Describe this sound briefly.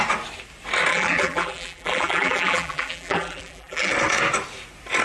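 Dressmaking shears cutting through fabric laid on a table.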